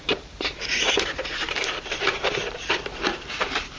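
Packaging being handled: a plastic-wrapped tablet in its tray being pushed back into a cardboard box, with rustling and crinkling and a few sharp clicks and taps.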